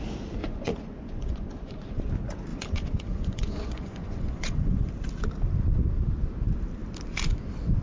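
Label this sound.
wind noise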